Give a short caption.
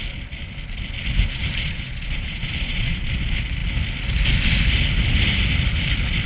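Wind buffeting the microphone with a steady rumble and a high hiss that fades and returns.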